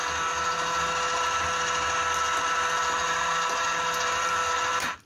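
Small electric motor of a plastic model four-cylinder engine kit running, turning the plastic crankshaft, pistons and valve gear with a steady whine. It cuts off with a click about five seconds in.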